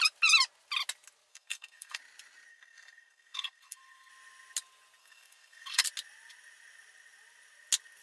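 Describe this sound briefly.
Steel vise parts clinking and rattling against each other and against a plastic tub, in scattered knocks.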